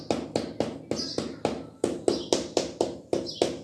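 Ceramic wall tiles being tapped into place with a rubber mallet, a steady run of short knocks about four a second, bedding the tiles into the mortar.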